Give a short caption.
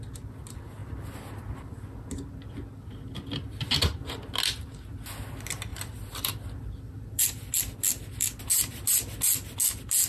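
Hard plastic clicks and snaps from a 3D-printed ratchet mechanism being assembled and handled: scattered single clicks.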